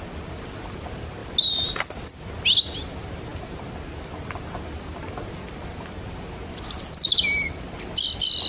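A small bird singing: two short, high, thin phrases about five seconds apart, each with quick descending trills and whistled notes.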